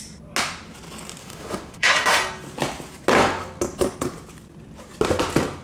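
A small cardboard shipping box being cut and torn open by hand: a string of short rips, scrapes and knocks of cardboard and packing tape, the longest about two seconds in.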